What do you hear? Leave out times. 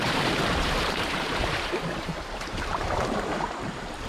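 Submerged action camera dragged through river current on its tether.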